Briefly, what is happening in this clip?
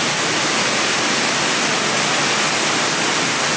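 Shifen Waterfall in heavy flow: a steady, dense rush of falling water plunging into its pool.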